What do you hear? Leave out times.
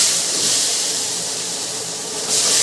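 A metal spatula scraping cooked stuffing out of a hot kadhai into a steel bowl: repeated scrapes and clinks of metal on the pans over a steady sizzle from the hot pan.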